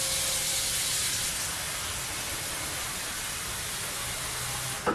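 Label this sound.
water tap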